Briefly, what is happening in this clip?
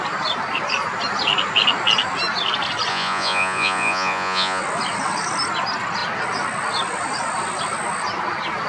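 Wild birds calling: many short chirps and a few brief whistled notes over a steady background noise.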